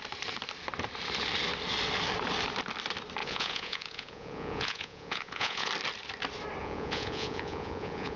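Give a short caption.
Clear plastic packaging crinkling and crackling as it is handled, in irregular bursts of rustle that go on throughout.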